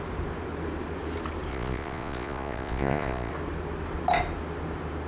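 A glass of water poured from a steel tumbler into a metal pot of raw mutton pieces, splashing over the meat. A single sharp clink stands out about four seconds in.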